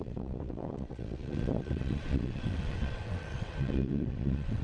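The tail end of a CSX double-stack intermodal freight train rolling away, its wheels rumbling on the rails, with a few clicks in the first second and a faint steady high tone in the second half.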